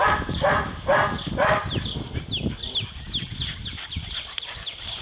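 A dog barking four times in about two seconds, followed by a run of short, high, falling chirps, several a second.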